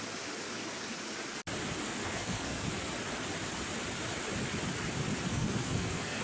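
Fountain water falling in thin streams over a basin's rim and splashing steadily into the pool below. The sound breaks off for an instant about one and a half seconds in.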